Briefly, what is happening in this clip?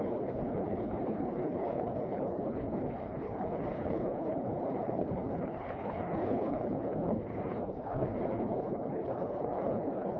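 Loud, gusting rushing noise of wind buffeting the microphone, swelling and easing throughout.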